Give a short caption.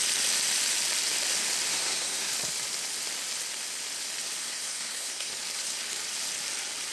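Food frying in oil in a cast-iron skillet over a campfire.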